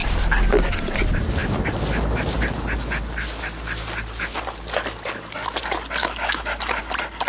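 Border collie lapping water from a bowl: a steady run of quick wet laps, about three to four a second.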